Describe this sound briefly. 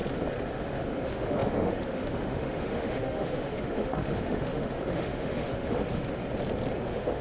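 Road and engine noise inside a moving car's cabin: a steady rumble with scattered small clicks and rattles.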